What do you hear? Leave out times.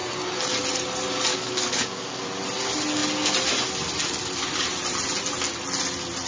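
A few faint taps.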